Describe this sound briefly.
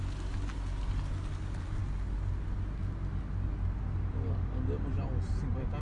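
JAC T50 SUV's 1.6-litre 16-valve four-cylinder engine and tyres as the car pulls away and drives, a steady low rumble.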